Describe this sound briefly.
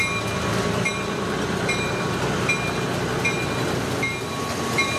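Diesel locomotive horn, a chord of several tones, sounding the grade-crossing signal.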